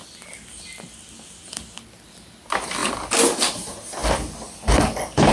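Handling noise from a phone camera being positioned: a near-quiet start with faint ticks, then from about halfway, rustling and a few dull bumps.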